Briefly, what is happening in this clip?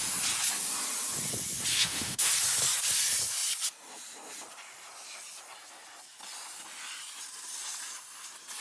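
Compressed-air blow gun hissing as it blasts dirt and debris off a removed, barn-stored VW Type 4 engine.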